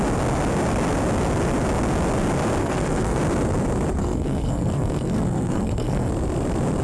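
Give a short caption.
Multiplex Cularis model glider in flight, heard from its onboard camera: loud wind rush over the microphone.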